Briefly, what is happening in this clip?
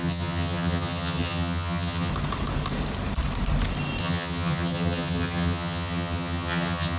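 Computer keyboard typing in quick bursts of keystrokes as a username and password are entered, over a steady low hum.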